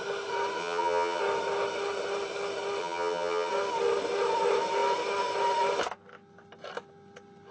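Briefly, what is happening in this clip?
Electric portable band saw cutting through scrap metal round bar, running with a steady tone and a higher, wavering ring from the blade in the cut.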